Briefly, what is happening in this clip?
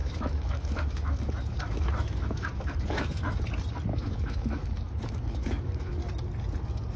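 Dog making repeated short sounds, over a steady low rumble.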